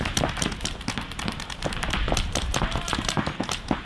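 Paintball markers firing rapidly, a dense, irregular string of sharp pops, many a second.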